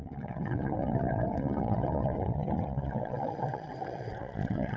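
Bubbling water: a dense, continuous gurgle of air bubbles. It swells in over the first second and eases slightly in the second half.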